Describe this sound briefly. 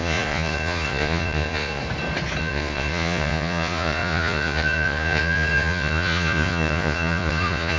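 Freight cars of a CN train rolling past on the rails.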